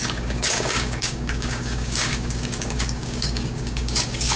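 Foil wrapper of a trading-card pack crinkling and rustling in irregular crackles as it is torn open and the stack of cards is slid out, loudest about a second in.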